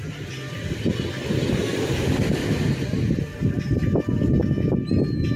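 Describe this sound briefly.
Beach ambience: an uneven low rumble of surf and wind on the microphone.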